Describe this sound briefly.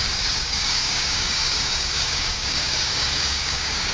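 Heavy rain hitting a taxi's roof and windscreen, heard from inside the cabin over a steady rumble of tyres on the wet road and the engine.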